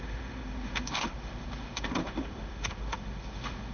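Small items being handled inside a car while payment is got ready: a scattered series of sharp clicks and rattles over a low, steady cabin hum, with a cluster of clicks near the end.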